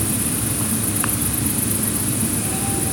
SBG, Carrer de Lievant - Noche
Ambiente nocturno en el campo detrás de la fábrica. Ráfagas de viento agitan las ramas, un coro de ranas acompaña a las cigarras y grillos. Sonidos distantes del tráfico, ladridos, ganado y algún ave nocturna.
St Bartomeu del Grau, Spain, 29 July 2011